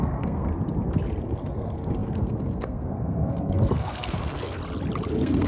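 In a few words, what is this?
rowboat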